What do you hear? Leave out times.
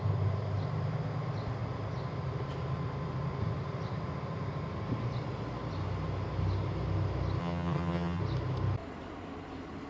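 JR Shikoku 2000 series diesel railcar running past close by, its diesel engines giving a loud, steady low drone.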